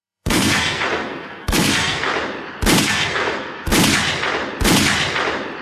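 Five 9mm pistol shots from a micro pistol with a 3-inch barrel, firing Federal HST 147-grain standard-pressure hollow points. The shots come about a second apart, and each is followed by a trailing echo that dies away.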